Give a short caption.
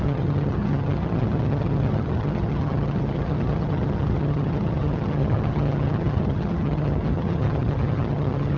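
Piper Pawnee towplane's engine and propeller running steadily at high power while towing a glider, with a deep, even drone and wind noise.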